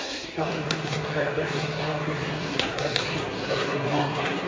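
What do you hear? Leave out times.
Indistinct voices talking.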